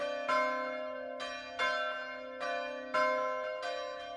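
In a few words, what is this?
church bell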